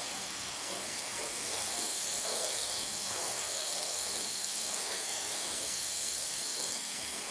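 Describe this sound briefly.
Handheld hair dryer blowing on short hair: a steady hissing rush of air.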